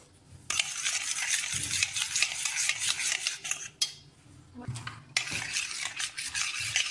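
A metal spoon stirring and scraping a thick spiced marinade around a stainless steel bowl, fast and continuous. It comes in two bouts, with a short pause and a click about halfway through.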